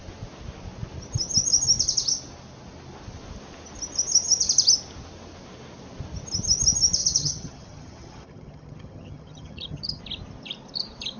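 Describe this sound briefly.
Small wild songbirds calling.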